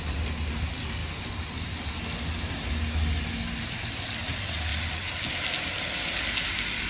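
N scale model diesel locomotives running past with a hopper train: a low electric motor hum that swells and fades, over a hiss of wheels rolling on the track. The hiss grows near the end, with light rapid clicking as the cars pass close.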